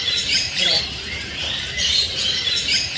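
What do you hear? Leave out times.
A crowded cage of small finches, mostly red avadavats (strawberry finches), chirping all together in a dense, high-pitched, continuous twittering chorus.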